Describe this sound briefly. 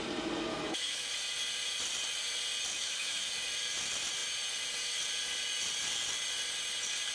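Vertical metal-cutting bandsaw running, its blade cutting through a small piece of rusty steel: a steady high whir and hiss.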